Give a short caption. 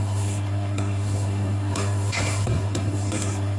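A silicone spatula scraping and knocking against a stainless steel mixing bowl while folding thick, whipped sponge-cake batter, giving scattered clinks and scrapes, over a steady low hum.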